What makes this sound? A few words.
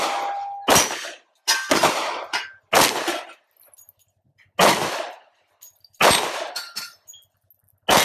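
pistol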